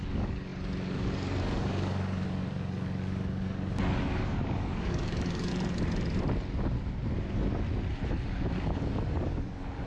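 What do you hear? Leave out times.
Hayter Pro 41 petrol lawn mower engine running at a steady speed while cutting grass, a constant hum with a whirring, rushing noise over it.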